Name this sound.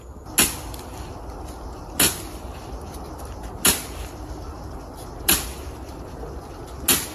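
click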